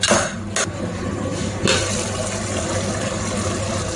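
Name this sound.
spoon stirring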